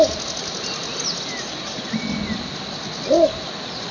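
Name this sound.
little bittern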